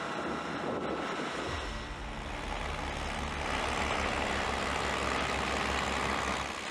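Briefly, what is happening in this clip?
Diesel engines of John Deere four-wheel-drive tractors running under load while pulling plows.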